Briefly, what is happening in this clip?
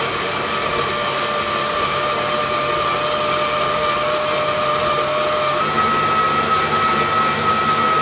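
Warco horizontal metal-cutting bandsaw starting up.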